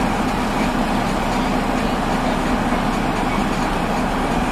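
Steady hum of a car idling, heard from the driver's seat with the window rolled down.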